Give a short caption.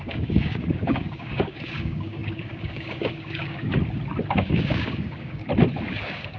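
Small wooden fishing boat under way at sea: wind buffeting the microphone and water slapping against the hull, in irregular splashes.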